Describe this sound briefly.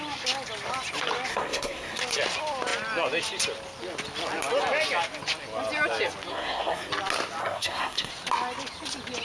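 Pickleball paddles hitting a plastic pickleball, many sharp pocks at irregular spacing through play, with voices talking in the background.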